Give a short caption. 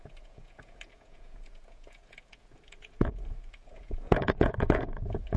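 Underwater wave surge in shallow water, heard as a low rumble with many small clicks and crackles.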